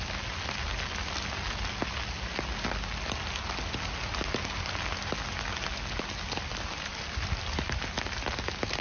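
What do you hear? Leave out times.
Steady rain falling, with many individual drops ticking close by.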